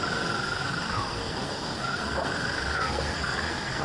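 A bird calling faintly: three long whistled notes, each held level and then sliding down at the end, about a second apart.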